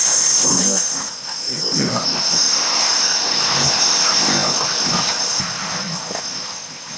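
Steady, shrill trilling of forest insects, with a change to a slightly lower pitch about a second in. Faint, broken low sounds lie underneath, with one small click near the end.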